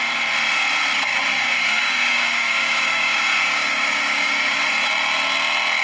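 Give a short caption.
Suzuki Gladius V-twin motorcycle engine running under way on a winding descent.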